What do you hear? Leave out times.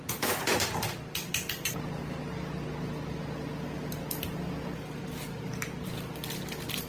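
Small clicks and rattles of parts or tools being handled, in four short clusters, over a steady low hum.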